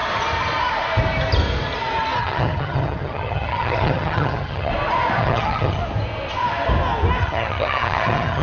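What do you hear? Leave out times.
A basketball dribbled on a gym floor.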